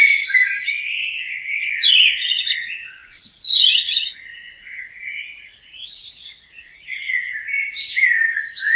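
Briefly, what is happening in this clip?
Songbirds singing.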